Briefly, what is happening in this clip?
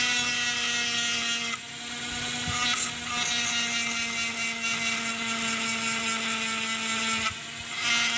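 Small handheld electric rotary tool with a pointed bit, running with a steady whine and grinding against the plastic edge of a nylon trimmer-head plate's line hole, filing down the sharp edge that keeps cutting the trimmer line.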